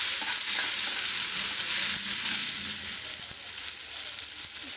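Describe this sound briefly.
Chopped onion, tomato and capsicum sizzling in hot oil in a non-stick kadai while a steel spoon stirs them, scraping and tapping against the pan.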